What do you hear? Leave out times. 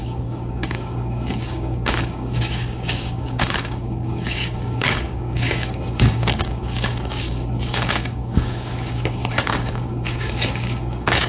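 Folded paper origami tanks being handled and set down on a countertop: irregular rustling and crinkling of paper with light taps, over a steady low hum.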